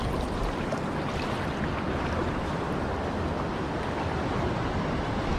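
Steady wind and ocean surf noise, with wind on the microphone.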